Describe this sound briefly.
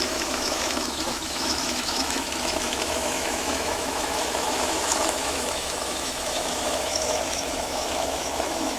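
Tiny battery-powered Nn3 model train running on handlaid code 40 track.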